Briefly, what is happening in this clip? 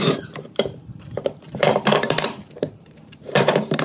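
Irregular clinks and knocks of small hard objects being handled and set down on a workbench.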